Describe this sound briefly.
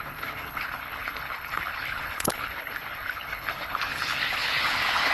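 Shallow stream flowing.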